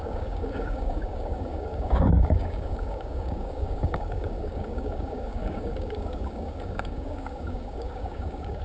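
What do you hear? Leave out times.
Underwater noise picked up by a camera in shallow seawater: a steady low rumble and hiss.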